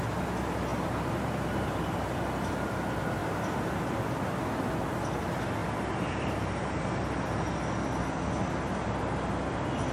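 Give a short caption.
Steady low rumbling background noise outdoors, unchanging in level.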